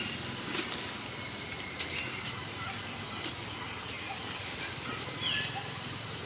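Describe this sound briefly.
Steady high-pitched insect chorus, crickets or cicadas droning, with a few faint short chirps and clicks over it.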